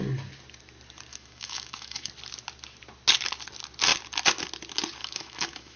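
Foil wrapper of a 2012 Bowman baseball card pack crinkling as it is handled and torn open, quieter at first and then a run of loud, sharp crackles through the second half.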